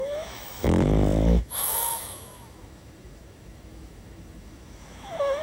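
Sleeping pug snoring: one loud, low, rattling snore about half a second in, between thin whistling nasal breaths. Another whistling breath comes near the end.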